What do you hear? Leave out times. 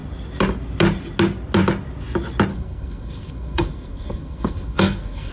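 Wooden rolling pin knocking and clacking against a plastic cutting board as dough is rolled out.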